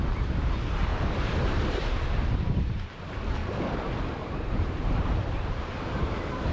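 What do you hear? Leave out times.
Surf breaking and washing up a sandy beach in repeated swells, with wind rumbling on the microphone.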